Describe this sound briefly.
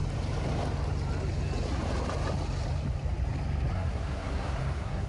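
Small waves washing onto a sandy beach.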